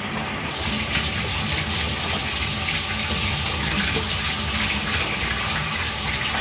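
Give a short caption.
Electric drip coffee maker brewing, with a steady watery hiss of hot water running through onto the coffee.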